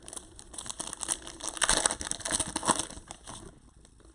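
Foil wrapper of a Panini Prizm retail trading-card pack being torn open and crinkled by hand. The crackling runs for about three and a half seconds, loudest in the middle, then stops.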